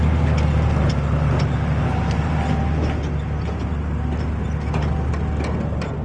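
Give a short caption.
Fendt tractors' diesel engines running steadily as they pull silage wagons across a maize field, a low drone.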